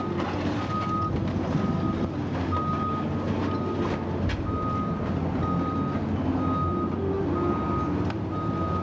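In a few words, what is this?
backup alarm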